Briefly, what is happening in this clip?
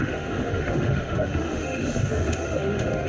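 Underwater ambience picked up through a camera housing: a steady rumble of water noise and scuba divers' exhaled regulator bubbles.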